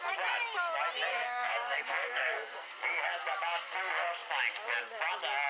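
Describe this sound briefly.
Continuous speech: a man's voice commentating on a race, talking without a break.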